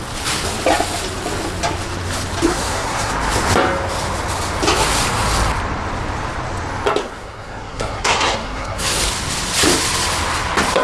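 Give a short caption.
Irregular knocks and clinks of metal trays, foil pans and utensils being handled on a stainless-steel counter, a dozen or so, some ringing briefly, over a steady low hum.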